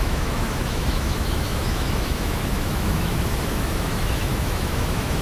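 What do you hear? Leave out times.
Wind over a ripe wheat field: a steady rustling hiss with gusts buffeting the microphone in low rumbles.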